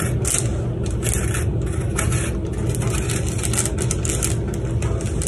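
Two metal forks scraping and raking through baked spaghetti squash, pulling the flesh into strands: a series of short, irregular scratchy strokes.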